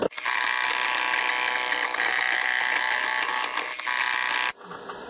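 NEJE desktop laser engraver running with the new laser burning an image into wood: the motors moving the laser head make a steady high buzzing whine. About four and a half seconds in it drops suddenly to a much fainter hum.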